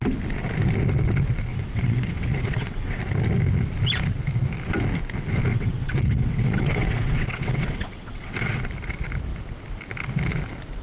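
Single-bladed paddle strokes in the water beside a Selway Fisher Wren canoe, with water splashing and lapping at the hull. A stroke swells up about every two and a half seconds. One sharp click comes about four and a half seconds in.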